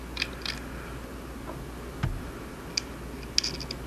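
Light, scattered clicks and ticks of a precision screwdriver and small screws being worked out of a drone's plastic shell, with one low thump about two seconds in.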